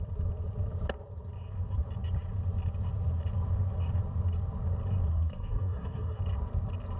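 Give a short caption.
Steady, loud low rumble of a vehicle riding slowly along a brick-paved street.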